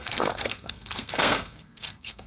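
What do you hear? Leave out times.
Plastic sweet wrappers and packets crinkling as they are handled and packed into a cardboard box.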